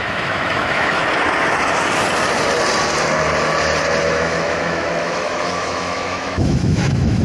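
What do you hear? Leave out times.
Narrow-gauge steam locomotive of the Molli railway: a hiss swells and fades.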